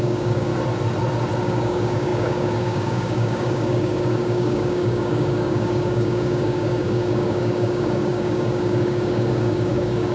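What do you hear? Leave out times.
Wood lathe running steadily at speed with a hum holding one strong tone, while a spinning resin pen blank is polished by hand with a cloth.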